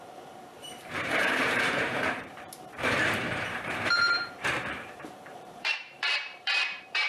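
Two bursts of shuffling and handling noise, then five short beeps in quick succession from a Baofeng UV-5R handheld radio as its keypad is pressed to enter a frequency.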